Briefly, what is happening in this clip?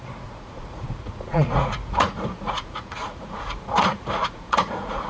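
A beagle jumping up and pawing at a bucket perched on two wooden chairs.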